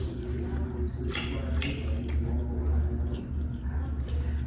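Close-miked chewing of barbecue chicken wings, with a few sharp wet mouth clicks and lip smacks, the clearest about one and a half seconds in, over a steady low hum.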